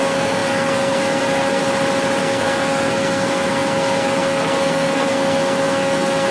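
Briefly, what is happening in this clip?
Small engine driving an abaca twin-spindle decorticating machine, running steadily while the spinning spindles strip fibre from the stalks.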